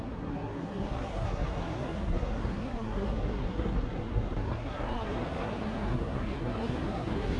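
Ocean surf washing steadily against the shore, with wind buffeting the microphone.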